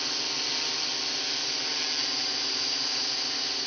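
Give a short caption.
XAircraft X650 quadcopter's electric motors and propellers running steadily as it holds a hover, a buzzing hum with several steady tones.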